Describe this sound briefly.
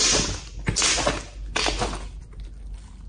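White slime being poked, stretched and folded by hand, giving a string of short sticky pops and crackles as it pulls apart and air pockets burst.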